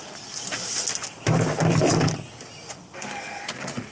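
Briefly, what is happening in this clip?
Gear being handled in a pickup truck's bed: rustling.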